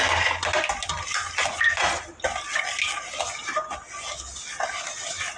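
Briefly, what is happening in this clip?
Silicone spatula stirring a sugar, corn syrup and water mix in a stainless steel pot, with irregular scraping and light knocks against the metal. The mixture is not yet heated, so there is no boiling.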